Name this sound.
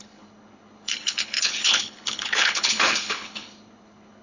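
coins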